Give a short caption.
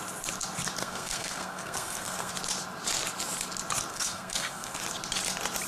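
Foil wrapper of a 2023 Chronicles baseball card pack crinkling and tearing as it is opened by hand, with the cards inside being handled: a faint string of short crackles.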